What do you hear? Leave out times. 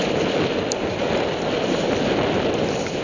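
Mountain bike riding fast down a snowy trail: wind rushing over the action camera's microphone and tyres rolling over snow, with scattered clicks and knocks from the bike.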